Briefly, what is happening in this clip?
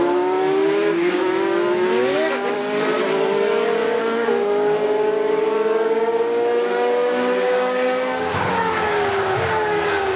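Historic Formula 1 cars' racing engines at high revs, one car after another.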